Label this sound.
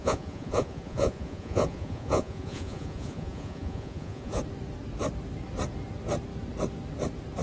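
pen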